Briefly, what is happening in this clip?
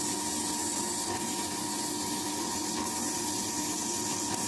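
Wisely Laser leather laser cutting machine running while its head moves cutting letters into leather: a steady machine hum and hiss with two constant tones.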